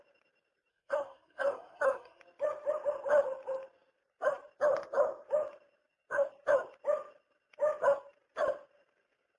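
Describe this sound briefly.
A dog barking over and over, in quick runs of several sharp barks with short pauses between them.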